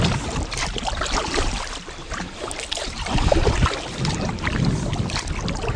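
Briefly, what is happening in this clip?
An inflatable PVC kayak being paddled on a river: paddle strokes and water washing against the hull, with wind rumbling on the boat-mounted microphone in uneven surges.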